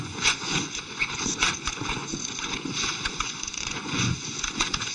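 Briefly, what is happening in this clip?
Old film fight-scene soundtrack: near quiet.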